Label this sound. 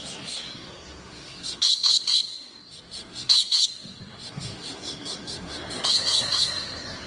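lorikeet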